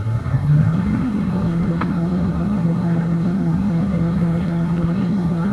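Combine harvester's engine heard from inside the cab, rising in pitch in the first second and then running steadily, as the unloading auger pours soybeans into a grain truck.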